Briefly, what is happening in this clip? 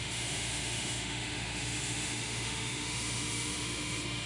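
Shoe repair finisher machine running with a steady motor hum while its sanding wheel grinds down a cowboy boot heel.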